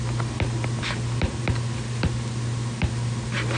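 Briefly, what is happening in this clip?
Stylus tip tapping on a tablet's glass screen while handwriting: about a dozen sharp, irregular clicks, over a faint steady low hum.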